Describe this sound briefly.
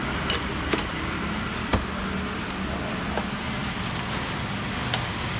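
Steady low rumble of passing road traffic, with a few sharp clicks and knocks from cups and a spoon being handled.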